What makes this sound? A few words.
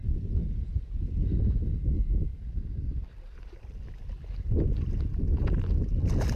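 wind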